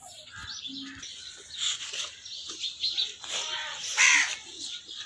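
Birds calling, several short calls scattered through, the loudest about four seconds in.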